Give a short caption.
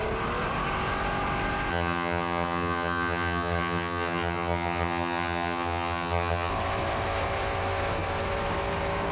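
V6 outboard motor driving a center-console boat at speed.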